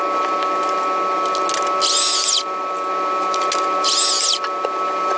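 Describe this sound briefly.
Woodworking power tools running in a series of short clips: a steady motor whine that switches abruptly between clips.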